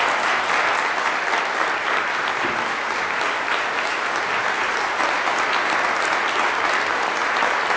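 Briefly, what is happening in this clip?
Church congregation applauding.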